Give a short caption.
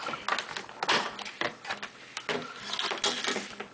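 Hands handling an audio cable with a 3.5 mm to 2.5 mm adapter and a plastic Stackmat timer: scattered small clicks and rustles, with three louder sharp knocks.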